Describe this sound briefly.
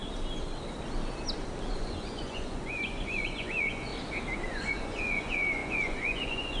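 Several forest birds of Kauai's Alakai Swamp singing over a steady rush of wind in the trees.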